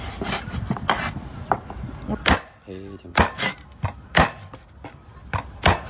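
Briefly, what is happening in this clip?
Cleaver chopping the claw tips off raw chicken feet on a wooden cutting board: a long run of sharp, irregularly spaced knocks.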